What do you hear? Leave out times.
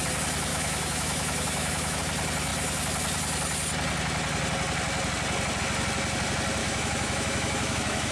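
Band sawmill running, its blade sawing lengthwise through a large, hard log: a loud, steady mechanical drone with a high hiss from the cut.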